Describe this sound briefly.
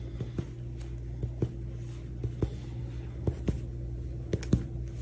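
Chest percussion on the back.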